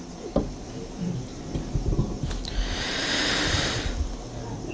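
A pause in Quran recitation: the reciter draws a long breath at the microphone, a breathy hiss lasting over a second about three seconds in. A single sharp tap comes just after the start, over a low background rumble.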